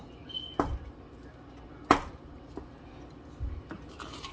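Wooden spoon stirring thick maja blanca pudding in a stainless steel saucepan, knocking against the pan's side a few times, the sharpest knock about two seconds in.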